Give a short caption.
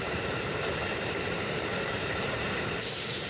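Keikyu electric commuter train running past on the main line with a steady rumble of wheels on rail.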